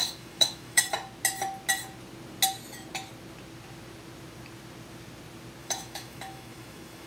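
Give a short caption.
Light, ringing metallic clinks over near silence: about ten quick strikes.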